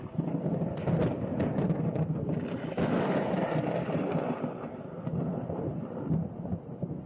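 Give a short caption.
Thunder.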